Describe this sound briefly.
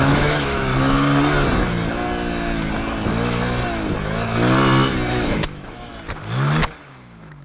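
Off-road motorcycle engine running and revving up and down through the gears on a gravel track.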